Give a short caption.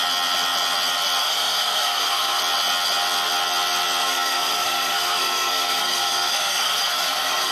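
Benchtop drill press running at a steady pitch while drilling blind holes into an aluminum plate.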